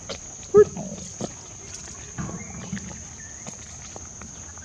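A macaque gives one short, loud call about a second in, over a steady high-pitched hum.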